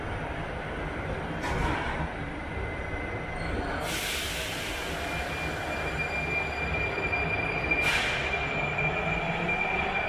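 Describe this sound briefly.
Prague Metro 81-71M train at the platform.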